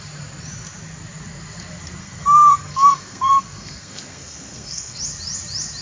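A baby macaque gives three short, clear coo calls in quick succession, about half a second apart, calling for its mother. Near the end, about five faint high rising chirps follow.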